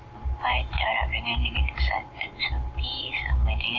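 Soft, half-whispered speech: a person muttering under their breath.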